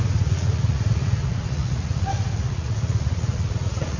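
A steady low rumble, like a motor running at an even pace.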